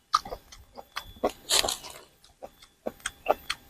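Close-miked mouth chewing food, with irregular wet clicks and smacks of the lips and tongue.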